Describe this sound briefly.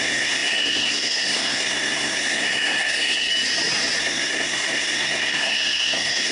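Outdoor natural ambience picked up by the camera's built-in microphone.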